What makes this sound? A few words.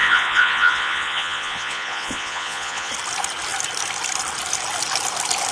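stream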